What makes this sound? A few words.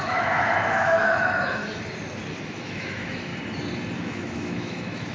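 animal call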